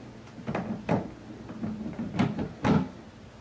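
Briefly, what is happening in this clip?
A cat's paws and claws working at the plastic screw-top lid of a Gamma2 Vittles Vault pet food container: an irregular string of clicks, taps and short scrapes on hard plastic.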